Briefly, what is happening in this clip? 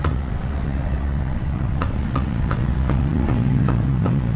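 Cleaver chopping roasted meat, a run of sharp, irregular knocks over the steady low rumble of street traffic.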